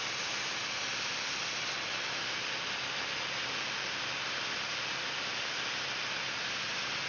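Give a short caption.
Aircraft engine and airflow noise heard inside the cabin in flight on the way in to land.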